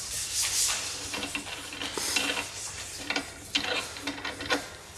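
Irregular light metallic clicks and scrapes of an engine connecting rod being handled in a bench vise as it is taken apart to change its big-end bearings.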